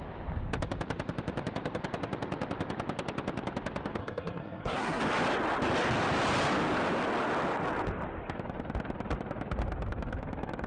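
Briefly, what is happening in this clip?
Helicopter rotor noise.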